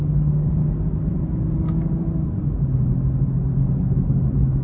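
A BMW M240i's turbocharged inline-six engine running under way with road noise. The engine note holds steady, then drops a little in pitch about three seconds in.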